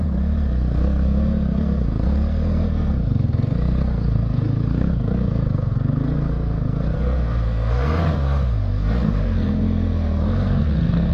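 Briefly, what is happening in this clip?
Honda CRF450X's single-cylinder four-stroke engine running close up under the rider, the revs rising and falling as it works up a steep, rocky trail at low speed. A few sharp knocks stand out over the engine.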